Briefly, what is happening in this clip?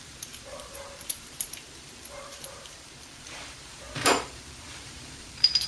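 Steel lathe-dog parts handled by hand, clicking and clinking against each other as they are fitted together, with scattered sharp metal knocks.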